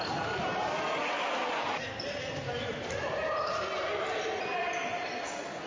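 Indoor futsal play in an echoing sports hall: the ball being kicked and bouncing on the wooden court, shoes squeaking in short high chirps, and players and spectators calling out indistinctly.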